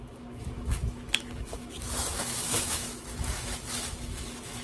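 Thin plastic shopping bags rustling and crinkling as they are handled, loudest from about two seconds in, with a sharp click a little over a second in.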